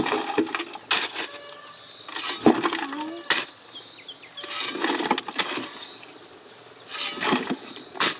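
A metal shovel digging into dry, clumpy soil and scooping it into a metal wheelbarrow: bursts of scraping and crunching strokes about every two seconds.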